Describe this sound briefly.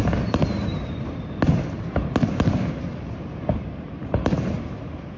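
Aerial fireworks display.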